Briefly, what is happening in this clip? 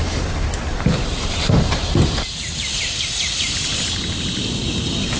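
Footsteps on a tiled floor and a few sharp clicks and knocks, among them a power cable's plug pushed into a wall socket.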